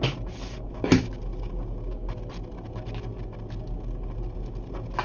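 A utensil stirring beef broth in a coated cooking pot, giving a few short scrapes and knocks against the pot, the sharpest about a second in and two more near the end, over a faint steady low hum.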